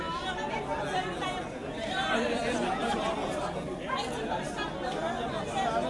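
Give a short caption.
Indistinct chatter of many people talking at once.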